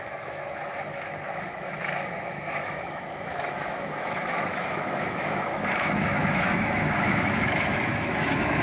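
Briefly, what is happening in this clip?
Snowdon Mountain Railway diesel rack locomotive No. 10 running with its carriage.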